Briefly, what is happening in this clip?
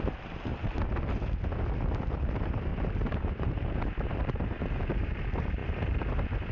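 Wind buffeting a microphone held out of the window of a moving Land Rover Defender, over the running noise of the vehicle driving across desert sand and gravel.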